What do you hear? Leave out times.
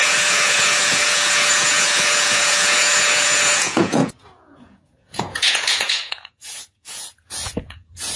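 Spray coating a knife handle.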